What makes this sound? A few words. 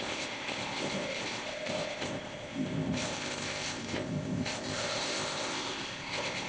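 buzzing noise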